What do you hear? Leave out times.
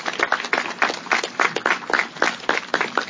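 A small group clapping by hand.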